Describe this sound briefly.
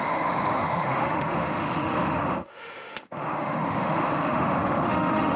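Air blown through a metal blow tube down into the embers of a Swedish torch, a log with auger-drilled holes, fanning the fire with a steady rushing noise.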